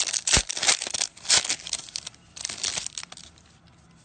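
Foil wrapper of a Prizm football card pack crinkling while the pack and its cards are handled, in a run of crackly bursts that dies down after about three seconds.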